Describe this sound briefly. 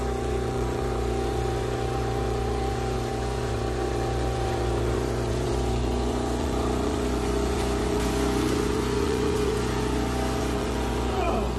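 Mercury outboard motor running steadily at trolling speed, an even drone with no change in pitch.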